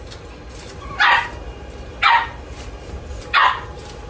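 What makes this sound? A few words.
dog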